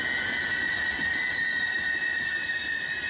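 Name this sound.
train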